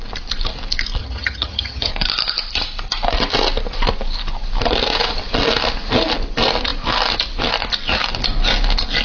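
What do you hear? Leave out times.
Crispy fried fish bones being bitten and chewed close to a clip-on microphone.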